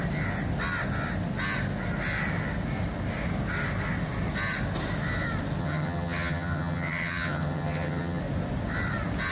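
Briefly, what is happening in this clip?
A flock of crows cawing repeatedly while they feed on the ground.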